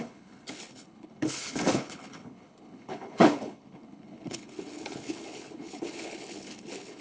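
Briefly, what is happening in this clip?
Packaging being handled while a portable induction hotplate is unboxed: plastic and cardboard crinkling and tearing.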